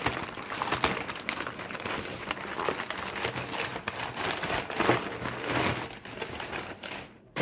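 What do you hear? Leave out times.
Crumpled packing paper crinkling and rustling continuously as hands dig through it and pull it out.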